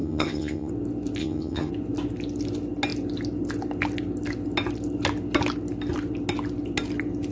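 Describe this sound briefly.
Wooden chopsticks stirring raw chicken wings in marinade in a ceramic bowl: frequent irregular clicks and taps of wood against the bowl, over a steady low hum.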